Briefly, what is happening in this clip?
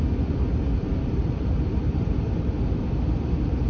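Steady low rumble of the Airbus A321's engines and cabin noise, heard from a passenger seat inside the cabin.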